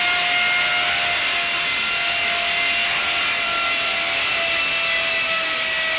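Electric drill boring a hole into a masonry wall for a wall plug, its motor running steadily under load with a steady whine.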